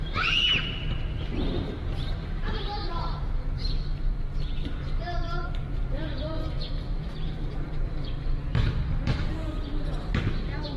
牡丹鄉石門路, Pingtung County - Township settlement center
Child, traffic sound, Birds sound, Small village, Township settlement center
Mudan Township, Pingtung County, Taiwan, April 2018